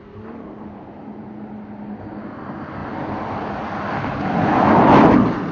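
A Porsche Panamera 4 E-Hybrid Sport Turismo approaching and passing close by. Its sound grows steadily, peaks about five seconds in as it goes past, then cuts off suddenly.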